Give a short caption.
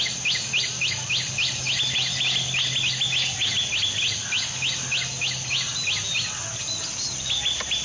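Green bee-eater calling: high, rapid chirps in short runs.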